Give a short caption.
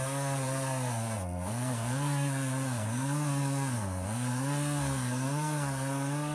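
Partner 351 two-stroke chainsaw running under load as it cuts through a thick log, its engine pitch sagging briefly now and then as the chain bites. The chain is somewhat dull and runs slowly, so the cut goes slowly.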